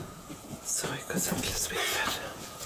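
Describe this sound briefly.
Handling and movement noise indoors.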